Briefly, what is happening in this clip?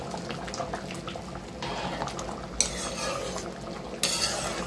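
Steel ladle stirring thick aloo matar curry in a metal pan, clinking and scraping against the pan with wet, sloppy stirring.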